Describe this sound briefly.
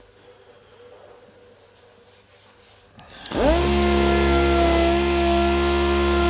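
Handheld orbital sander running steadily against a car's boot lid, abrading the paint.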